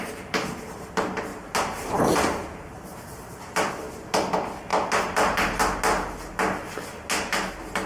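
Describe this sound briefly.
Chalk writing on a blackboard.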